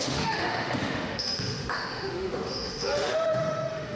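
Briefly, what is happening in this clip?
Basketball game in a gym: a ball bouncing on the hardwood court and players' and spectators' voices, echoing in the large hall.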